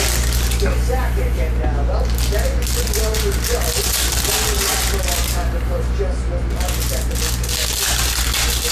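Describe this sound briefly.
Foil trading-card pack wrappers crinkling and cards being handled and stacked, in irregular clusters of rustling, over a steady low hum.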